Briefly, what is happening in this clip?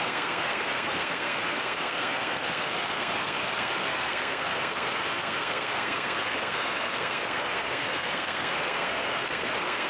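Heavy rain falling steadily, splashing into puddles on waterlogged ground.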